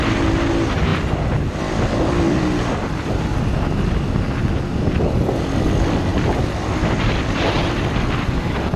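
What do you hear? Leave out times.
Single-cylinder four-stroke engine of a 125cc YCF pit bike running under way, its revs rising and falling repeatedly as the rider accelerates and shifts, with wind buffeting the helmet-mounted microphone.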